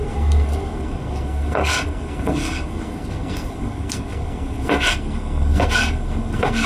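Kitchen knife cutting raw chicken fillet into cubes on a plastic cutting board: a scattered series of short, sharp knocks as the blade strikes the board, starting about one and a half seconds in.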